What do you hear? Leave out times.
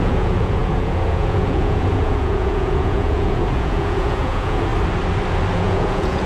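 Large blower of a wind-driven water slide running: a loud, steady whirring drone with several low humming tones.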